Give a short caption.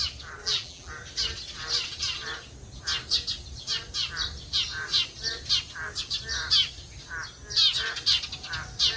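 Chorus of boreal digging frogs (Kaloula borealis) calling, many short calls repeating and overlapping.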